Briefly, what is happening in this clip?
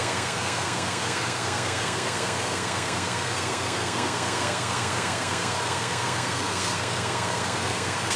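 Steady rushing noise of heavy rain and many waterfalls pouring down cliffs into the water, with a low steady hum underneath from the boat's engine.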